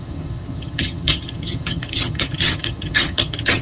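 Pump spray bottle of facial oil-serum being pumped into a palm: about six short spritzes in a row, starting about a second in, roughly two a second.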